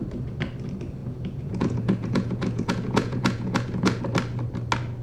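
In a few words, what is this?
screwdriver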